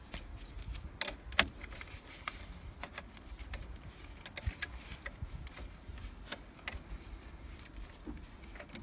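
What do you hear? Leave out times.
Scattered light clicks and metallic clinks of tools and battery hardware being handled while a 12 V car battery is fitted into its tray, irregular and spread out.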